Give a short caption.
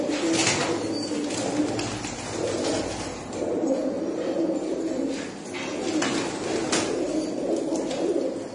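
Many domestic fancy pigeons cooing at once, a continuous overlapping low cooing with a few faint clicks.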